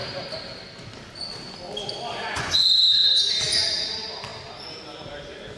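Basketball game on a hardwood gym floor: ball bounces and short sneaker squeaks, then about halfway through a referee's whistle gives one sharp, steady blast of under a second, the loudest sound, in a reverberant gym. Players' voices call out around it.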